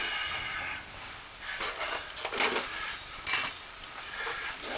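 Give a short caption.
Clock housing and small parts being handled and shifted on a workbench: scraping and clattering.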